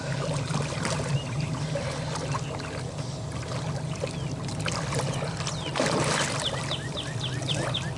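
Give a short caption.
Water splashing and lapping as a man and a capuchin monkey swim through lake water, with birds chirping in the background.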